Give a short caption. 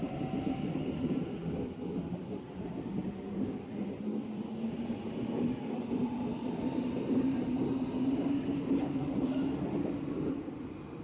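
Double-deck electric suburban train.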